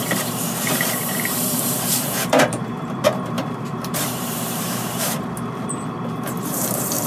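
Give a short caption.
Water running from a tap into a stainless steel sink while something is rinsed, a steady rush.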